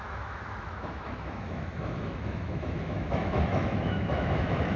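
Freight train rolling past with a steady rumble, its wheels clattering over the rail joints, growing louder as it comes nearer.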